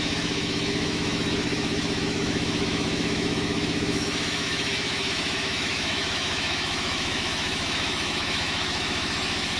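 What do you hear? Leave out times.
A 36-inch band sawmill running steadily while its blade rips a sengon log lengthwise.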